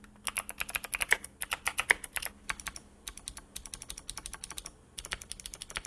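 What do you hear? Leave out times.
Modded Keychron K4 mechanical keyboard with lubed NK_Sherbet clicky switches and Domikey SA doubleshot ABS keycaps being typed on.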